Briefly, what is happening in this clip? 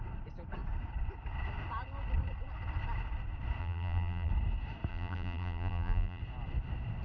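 Wind rumbling on the microphone and water sloshing around feet wading through shallow water, with a faint steady high whine in the background.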